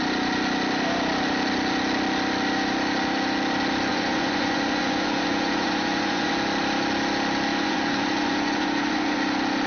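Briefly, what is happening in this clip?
Phatmoto Rover motorized bicycle's small four-stroke gas engine running steadily under way, a constant buzzing hum at cruising speed.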